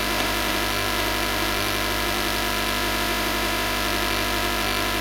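Steady electrical mains hum with hiss from the recording chain, with a few faint clicks.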